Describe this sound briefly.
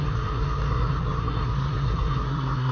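Vehicle engine running steadily.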